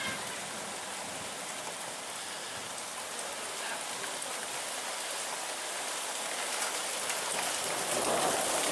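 Rain falling steadily, growing louder and heavier about seven and a half seconds in as a thunderstorm downpour arrives.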